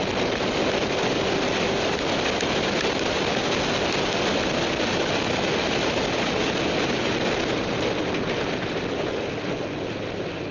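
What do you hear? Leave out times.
Heavy wind rush on the microphone of a camera on a moving Honda VFR800, with the bike's V4 engine note faintly beneath it, rising and falling in pitch.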